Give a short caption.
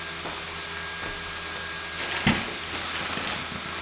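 Electric blower fans of inflatable Halloween decorations running steadily with a constant whirring hum, a few light bumps of handling over it.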